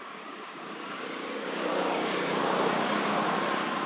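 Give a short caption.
Engine noise of passing motor vehicles, swelling and fading several times.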